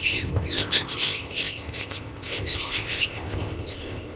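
Doves scuffling and flapping in a wire cage: a string of short, sharp wing-flap and scratching bursts on the newspaper floor, from two doves fighting.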